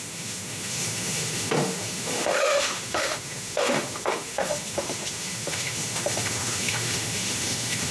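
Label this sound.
kitchen tap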